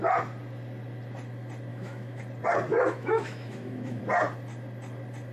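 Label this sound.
dog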